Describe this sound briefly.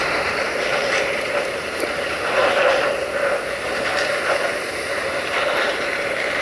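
Freight train of tank wagons rolling away on the rails: a steady rumble of wheels on track with irregular clicks and clunks, slowly fading.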